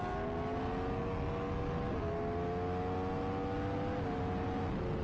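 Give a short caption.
Aprilia sport motorcycle's engine heard from the rider's seat under heavy wind rush.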